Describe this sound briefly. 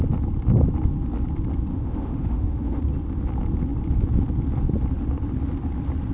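Wind rumbling on the microphone of a camera riding along on a bicycle, with small scattered clicks.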